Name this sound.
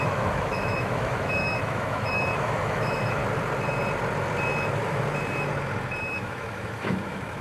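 truck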